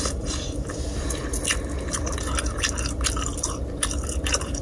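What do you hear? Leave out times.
A person eating chicken close to the microphone: steady chewing with scattered crunchy bites throughout, over a steady low hum.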